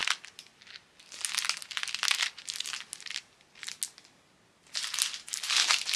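A clear plastic bag crinkling in several bursts with short pauses as a plastic organiser box of rhinestone spacer beads inside it is handled and turned.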